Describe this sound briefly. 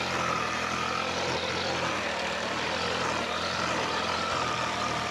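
Brush cutter with a nylon-line trimmer head running steadily while cutting grass. Its pitch wavers slightly up and down, over and over, through the whole stretch.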